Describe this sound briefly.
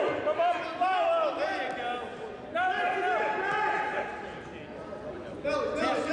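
Many voices shouting at once in a large gym: spectators and coaches yelling encouragement over each other during a wrestling bout, loud throughout.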